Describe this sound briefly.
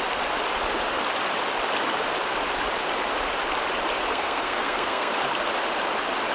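Shallow, rocky stream flowing steadily over stones.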